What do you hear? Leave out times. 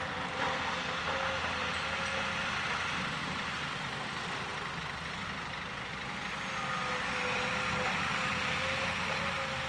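Diesel engine and hydraulics of a Volvo EC240B NLC tracked excavator running steadily while it works with demolition shears.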